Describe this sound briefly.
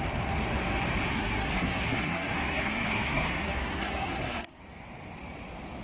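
Airbus A321neo jet engines at takeoff power as the airliner climbs away, a steady rushing noise with a high whine.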